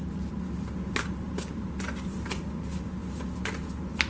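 A large tarot deck being shuffled overhand by hand, the cards sliding and snapping against each other in irregular soft clicks, several a second, over a steady low hum.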